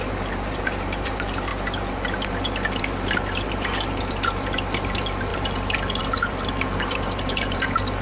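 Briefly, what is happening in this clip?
Small tabletop resin water fountain running: water trickling from a spout and dripping into a shallow basin in many small, quick drips, over a steady low hum.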